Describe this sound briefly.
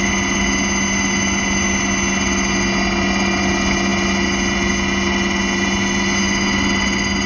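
Aircraft engine heard from on board, running steadily with a constant high whine over a low rumble as the aircraft comes in low over the runway.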